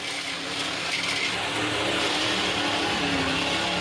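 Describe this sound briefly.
Ford six-cylinder short-bed pickup's engine revving under load as it churns through deep mud, its pitch wavering up and down, with the tyres throwing mud.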